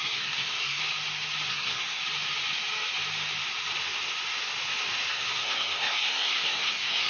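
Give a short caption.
A tipper truck with its dump body raised, 40 mm crushed stone aggregate sliding out over the tailgate in a steady rushing hiss over the truck's running engine.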